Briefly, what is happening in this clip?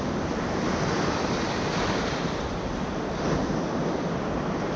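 Small ocean waves breaking close by and washing up onto the sand.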